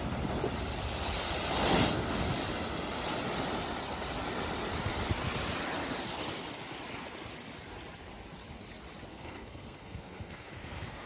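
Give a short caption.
Vehicles wading through deep flood water: rushing, splashing water with wind noise.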